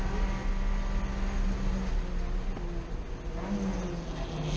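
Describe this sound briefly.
A 2.5-litre four-cylinder engine in an NC Mazda Miata at race pace, heard from inside the stripped cabin. The revs climb and fall again and again through gear changes and braking, with a sharp drop at each shift.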